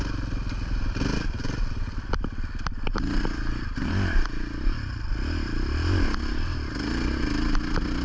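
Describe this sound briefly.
Husqvarna motocross bike's engine running, its revs rising and falling.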